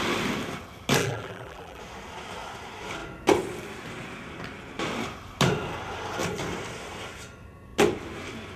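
Skateboard wheels rolling on pavement, broken by about five sharp clacks of the board striking the ground as tricks are popped and landed or missed.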